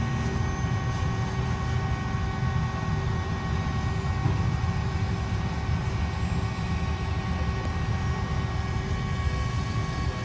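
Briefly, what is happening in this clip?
Jet aircraft running steadily.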